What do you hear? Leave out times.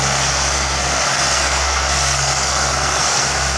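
Lockheed C-130 Hercules's four turboprop engines and propellers droning steadily as it taxis, with a deep low hum.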